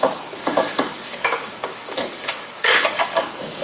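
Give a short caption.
Small plastic clicks and ticks as a bobbin is slid into the bobbin case of a Baby Lock Brilliant sewing machine and handled into place.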